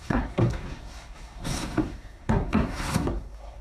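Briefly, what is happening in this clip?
Low-angle (bevel-up) jack plane taking repeated passes along figured maple, each stroke a rasping swish of the iron cutting a shaving, about half a dozen strokes with a few sharp knocks between them.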